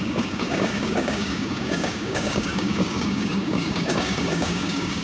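Pakistan Railways passenger coaches rolling past close by, a steady rumble with the wheels knocking over rail joints again and again.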